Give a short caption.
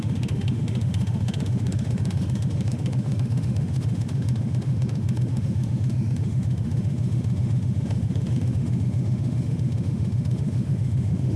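Motorcycle engine running steadily at low speed, heard from the bike's own seat: a loud, even low rumble that holds level throughout.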